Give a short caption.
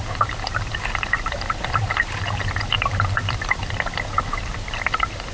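Common loon calling a yodel.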